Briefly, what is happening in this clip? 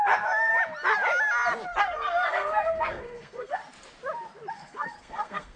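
A harnessed dog team barking, yelping and whining in high, wavering cries, almost without pause.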